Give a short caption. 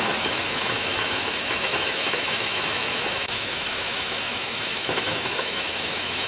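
Oxy-fuel cutting torch on an HK-12MAX-3 portable flame-cutting tractor, hissing steadily as its jet cuts through steel plate.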